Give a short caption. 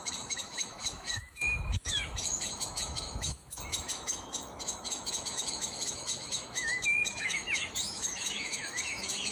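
Several songbirds singing together in an evening chorus, a mix of short chirps and warbled phrases.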